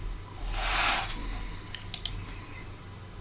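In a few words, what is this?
computer clicks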